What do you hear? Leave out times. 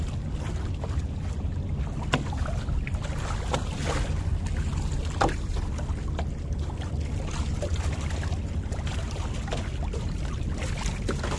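Wind buffeting the microphone and water washing along the hull of a small wooden sailboat under way, with scattered light knocks from the boat.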